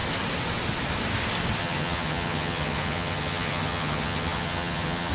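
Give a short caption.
Heavy rain falling with a steady hiss.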